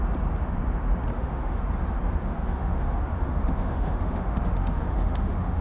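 A steady, even rushing noise with irregular faint clicks and ticks over it.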